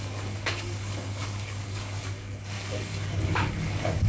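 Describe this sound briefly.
Spatula stirring thick, cooked carrot halwa in a pan.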